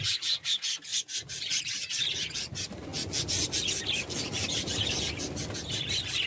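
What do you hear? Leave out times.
A flock of budgerigars chattering, a dense, unbroken mass of chirps and rapid clicks. Low rubbing noise comes and goes underneath.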